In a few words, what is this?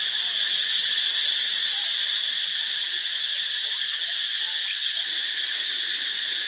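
insects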